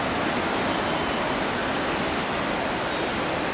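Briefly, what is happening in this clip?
River water rushing steadily through a weir, a continuous even hiss with no breaks.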